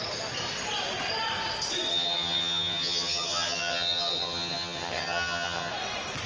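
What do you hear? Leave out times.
Basketball game in a large, echoing gym: a basketball bouncing on the hardwood floor, with players' voices calling out.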